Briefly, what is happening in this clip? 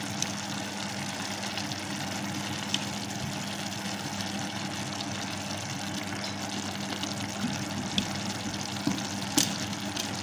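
Chicken and vegetables simmering in sauce in a frying pan, a faint steady sizzle, with scattered light taps and clicks of kitchen tongs against the pan. A steady low hum runs underneath.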